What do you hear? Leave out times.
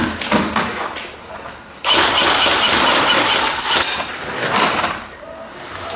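Airsoft electric guns firing in a plywood-walled room.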